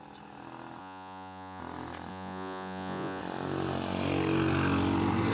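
A motor vehicle's engine approaching along the road, its steady running note growing steadily louder and loudest near the end.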